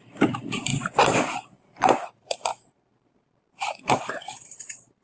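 A handful of sharp computer mouse clicks, the loudest about a second, two seconds and four seconds in, with lighter ticks and rustling between.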